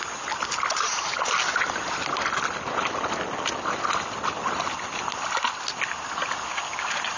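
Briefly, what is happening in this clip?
A wolf lapping lake water, making a string of irregular wet splashes and clicks.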